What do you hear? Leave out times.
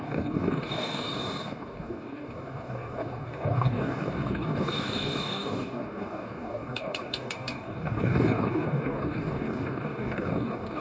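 Scuba breathing through a regulator, heard underwater.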